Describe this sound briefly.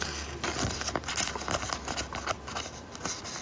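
Clear plastic card sleeve crinkling and rustling as an autographed baseball card is slid into it and handled, with irregular soft clicks and scrapes.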